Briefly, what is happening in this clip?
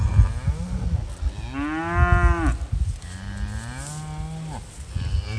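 Cows mooing.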